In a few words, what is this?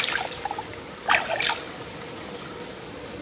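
water splashing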